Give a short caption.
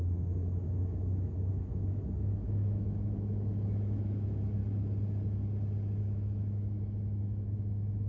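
Dash 8 Q400's Pratt & Whitney PW150A turboprops and six-bladed propellers coming up to high power, heard inside the cabin.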